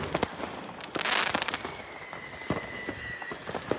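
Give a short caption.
Many aerial fireworks going off.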